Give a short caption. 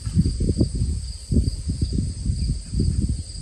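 Insects chirring in two steady, high, finely pulsing tones.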